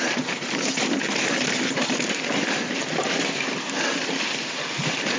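Mountain bike rolling fast down a rough dirt trail: steady tyre noise on dirt and gravel, with frequent short clicks and knocks as the bike rattles over roots and rocks.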